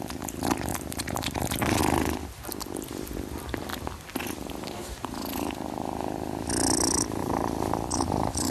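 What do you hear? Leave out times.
A kitten purring close up.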